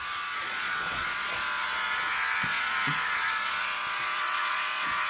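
Cordless electric hair clippers running with a steady buzz while trimming short hair around the ear.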